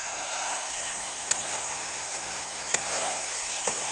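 Pork pieces sizzling in an oiled kadai while a metal spoon stirs them, with four sharp clicks of the spoon knocking against the pan.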